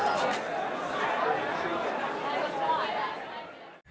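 Audience chatter: many voices talking at once in a large hall, fading out over the last second.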